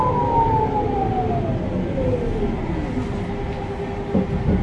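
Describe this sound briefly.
Škoda 14T tram's electric traction drive whining in a falling pitch as the tram slows.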